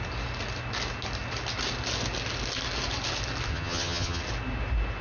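Scattered light clicks, rattles and rustles of beaded jewelry being handled, over a faint steady background hum.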